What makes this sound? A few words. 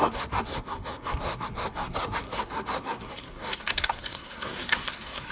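hand saw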